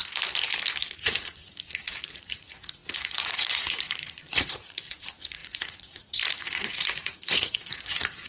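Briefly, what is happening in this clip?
Clear slime packed with colourful animal-shaped pieces being squeezed and folded by hand.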